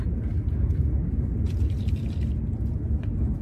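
Steady low outdoor rumble with a few light clicks and crackles as a small plastic bottle is handled and its cap twisted.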